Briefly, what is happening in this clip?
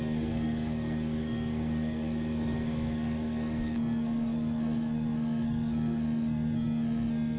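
Cabin noise of a Boeing 737-800 climbing out: its CFM56 jet engines make a steady hum with a continuous low drone of tones.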